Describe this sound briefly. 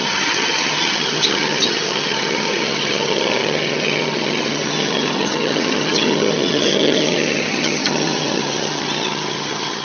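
Steady hum of a motor engine running in the background.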